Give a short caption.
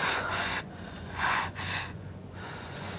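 A woman in labour breathing heavily in repeated gasping breaths.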